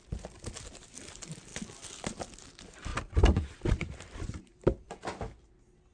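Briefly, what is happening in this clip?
Trading card boxes being unpacked: cardboard tearing and packs crinkling as they are handled, with irregular rips and knocks.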